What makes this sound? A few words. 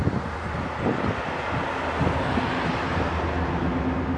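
car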